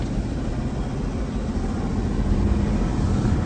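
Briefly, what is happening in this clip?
Cabin sound of a 1999 Jeep Grand Cherokee V8 driving.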